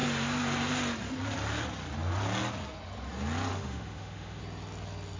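A vehicle engine revving. It holds high for about a second, drops back, gives two shorter blips of throttle around the middle, then settles to a steady idle.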